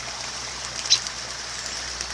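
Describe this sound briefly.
Small man-made stream trickling steadily over rocks, with scattered short, sharp high chirps and splashes from American robins bathing in it.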